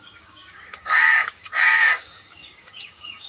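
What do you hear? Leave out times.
A crow cawing.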